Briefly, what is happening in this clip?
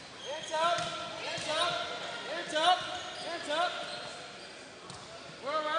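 Voices calling out across an echoing gym during a youth basketball game, with a basketball bouncing on the hardwood floor.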